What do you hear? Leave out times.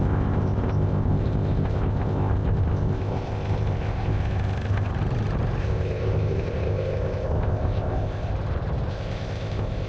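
Racing go-kart engines running hard, heard from a camera on the kart: a dense, steady rush of engine and wind noise with faint engine notes rising and falling as the karts close by speed up and slow through the corners.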